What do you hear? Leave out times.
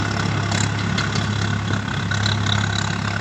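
Swaraj 855 tractor's three-cylinder diesel engine running steadily under load as it pulls a cultivator. It is faint and distant, with a few faint clicks.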